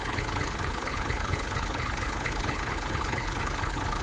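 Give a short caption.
Engine idling steadily with a fast, even chugging.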